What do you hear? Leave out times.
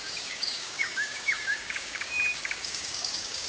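Rainforest ambience: scattered bird chirps, trills and short repeated calls over a steady hiss.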